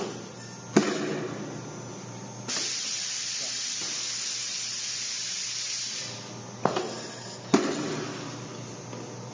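Semi-automatic PU foam aerosol filling machine at work: sharp pneumatic clunks, then a steady hiss of compressed gas lasting about three and a half seconds, then two more clunks near the end.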